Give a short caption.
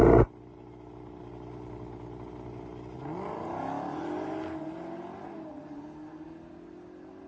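Dodge Challenger SRT Demon's supercharged V8 revving hard as it launches off the line, its pitch climbing fast.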